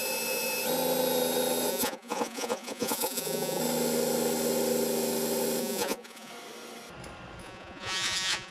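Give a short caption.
Cordless drill boring pilot holes through a 3/4-inch square aluminum tube.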